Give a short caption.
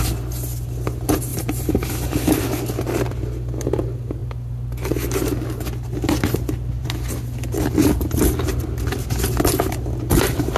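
Handling noise from a vintage Louis Vuitton Montsouris MM backpack of brown coated canvas with leather trim, the canvas and leather rubbing and rustling under the hands, with scattered clicks and taps.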